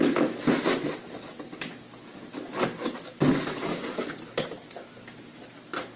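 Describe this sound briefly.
A small knife blade cutting through packing tape on a cardboard box: irregular scratchy strokes and taps of the blade against tape and cardboard.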